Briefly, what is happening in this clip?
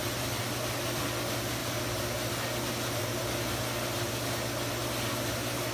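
Meiko CS70 Kube low-temp commercial dishwasher running with its hood closed: a steady hum from the pump motor over an even hiss.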